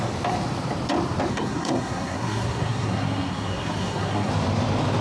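Spatula knocking and scraping against a large frying pan about six times in the first two seconds as a vegetable and noodle stir-fry is tossed, over a steady low rumble.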